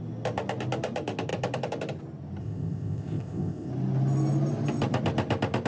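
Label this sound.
hammer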